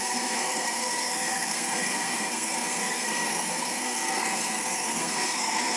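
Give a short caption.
Large vertical band saw running steadily as a log is fed through it on the mill table: a constant high-pitched hiss over a hum of several steady tones.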